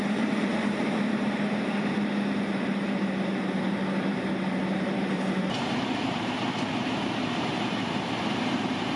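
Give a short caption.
Heavy diesel engine running steadily with a low hum under a continuous rushing hiss, as fire apparatus and hose streams work at a burning rail car. The sound shifts abruptly several times.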